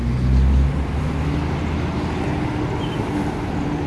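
Low steady rumble of a car engine running at low speed, briefly louder about half a second in.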